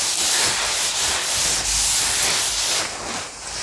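Chalkboard duster wiped across a chalk-covered blackboard, a faint rubbing hiss that stops about three seconds in.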